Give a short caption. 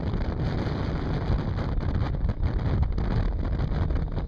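A motorcycle engine running under way, its note rising and falling with the throttle through the bends, under heavy wind noise buffeting the microphone.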